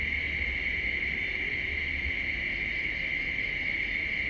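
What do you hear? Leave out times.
Night insects, likely crickets, chirping in a continuous chorus: a steady, high, unchanging trill.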